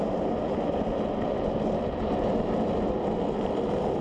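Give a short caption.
Steady wind noise on an onboard microphone mixed with the rolling noise of a speed trike's wheels on asphalt during a fast downhill descent.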